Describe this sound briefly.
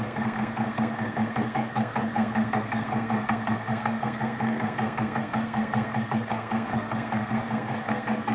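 Eggs boiling in a steel pot on a gas stove.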